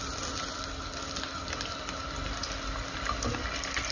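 Skewered marinated prawns sizzling faintly in hot oil in a frying pan, with scattered small crackles.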